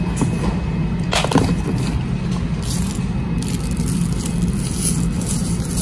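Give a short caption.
A few sharp clicks and knocks from a plastic Tajín seasoning bottle with a flip-top cap being handled and shaken over gummy candy.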